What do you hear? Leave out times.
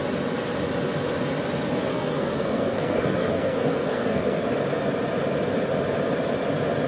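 Plasma torch of a CNC pipe-cutting machine cutting a circular hole through steel pipe.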